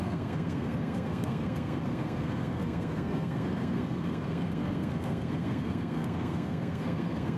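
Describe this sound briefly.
Steady cabin noise inside an Airbus A350-900 airliner in cruise: an even, low rush of airflow and engine noise that does not change.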